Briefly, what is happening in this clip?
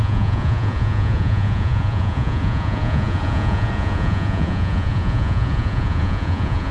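Honda 400X motorcycle's parallel-twin engine running at a steady cruise, a low even drone with wind noise over it.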